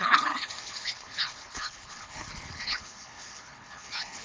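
Rat terriers at rough play, a puppy and a young dog, giving a scattered string of short, quiet yips and whines.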